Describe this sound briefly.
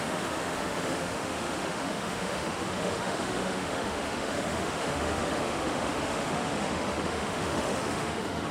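Choppy sea swell churning and breaking in a steady rush of water, with a faint low drone of motorboat engines under it.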